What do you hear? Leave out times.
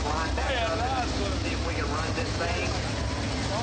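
A pack of dirt late models running their 602 crate V8 engines at slow pace under caution, a steady deep engine rumble as the field lines up double file, with people's voices over it.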